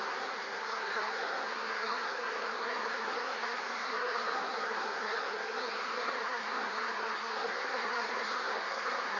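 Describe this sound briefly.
Steady, dense hum of many honeybees flying in and out of hive entrances.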